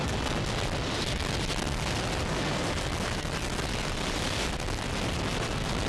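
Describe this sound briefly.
Large bonfire burning: a loud, steady rushing roar, with wind buffeting the microphone.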